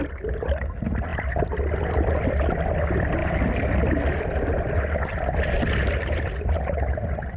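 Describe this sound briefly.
Stream water heard underwater through a submerged camera: a steady, muffled rushing and gurgling over a deep rumble.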